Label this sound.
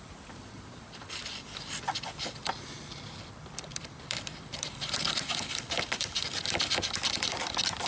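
soldering iron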